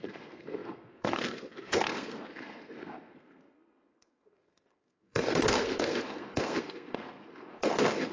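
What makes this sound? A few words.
rifle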